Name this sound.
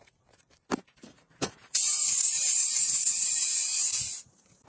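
lint remover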